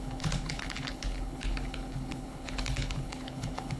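Computer keyboard keys clicking in quick, irregular runs, over a faint steady electrical hum.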